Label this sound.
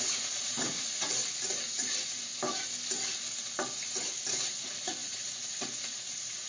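frying food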